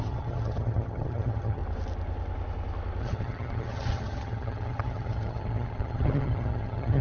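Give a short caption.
Honda NC750X's parallel-twin engine running steadily at low revs.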